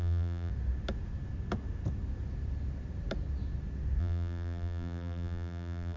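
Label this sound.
computer mouse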